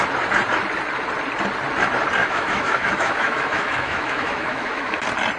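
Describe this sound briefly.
Steady rush of running water.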